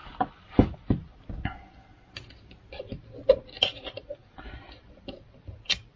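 Small metal carburettor automatic-choke parts clicking and tapping as they are fitted together by hand and worked with a screwdriver, in irregular short clicks with a few sharper taps.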